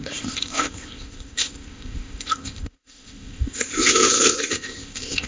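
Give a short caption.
Steel spoon scooping the flesh out of a halved watermelon.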